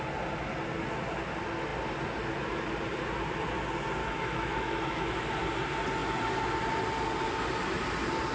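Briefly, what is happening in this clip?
Cooling fans of an ICE 1 power car running while it stands at the platform: a steady rushing hum with several held tones, growing slowly louder.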